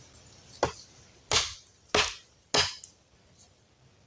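Four chops of a machete into a thin wooden pole, trimming it: a lighter blow about a second in, then three hard strikes about 0.6 seconds apart.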